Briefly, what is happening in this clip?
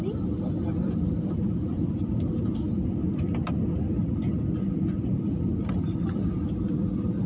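Steady jet airliner cabin noise heard from a window seat: the engines and the airflow over the fuselage making an even, deep rumble as the plane descends.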